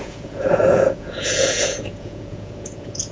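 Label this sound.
breathing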